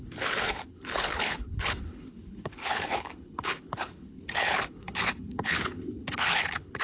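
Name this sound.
hand scraping bricks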